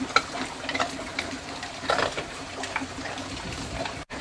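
Near quiet, with a few faint, scattered clicks and ticks.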